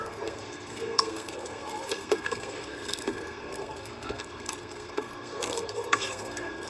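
A spoon stirring a tomato and corn mixture in a steel pot, with wet stirring sounds and scattered clicks of the spoon against the pot. Near the end comes a quick run of sharp taps, about five a second.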